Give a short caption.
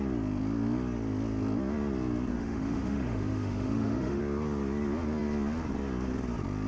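Enduro dirt bike engine heard from on board, revving up and down constantly as the throttle is worked over rough trail.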